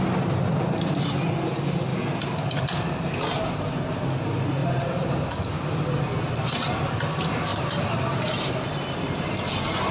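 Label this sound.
computer mouse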